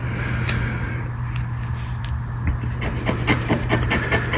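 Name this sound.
scratch ticket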